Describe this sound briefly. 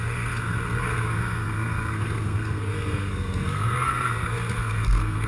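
Snowmobile engine running while riding, its pitch rising and falling with the throttle.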